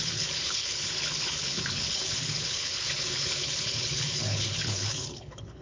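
Kitchen tap running in a steady stream into a sink while a plate is rinsed under it; the water is shut off about four and a half seconds in.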